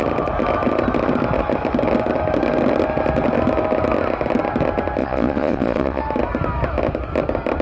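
A dense fireworks barrage: continuous crackling and popping of many bursting shells, with several whistling rockets, some gliding in pitch near the end.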